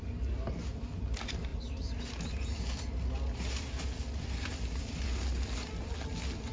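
Steady low rumble of a moving passenger train, heard from inside the coach, with a few short clicks and knocks.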